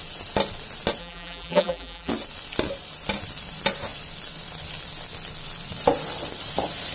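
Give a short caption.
Chopped onions sizzling in hot oil with mustard seeds and chillies.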